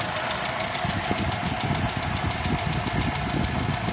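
Toyota Kijang 5K four-cylinder petrol engine idling with a fast, even ticking from the valvetrain, which the owner takes as a sign that the valve clearances need adjusting.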